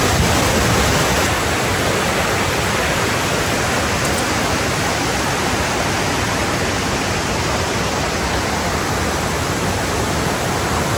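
Spring-fed stream flowing fast over rocks as white water, a steady rushing that drops a little in level about one and a half seconds in.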